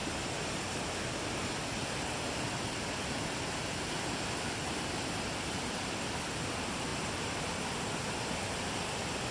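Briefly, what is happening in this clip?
Whitewater rapids rushing steadily over boulders and around fallen logs, a loud, unbroken sound of river water.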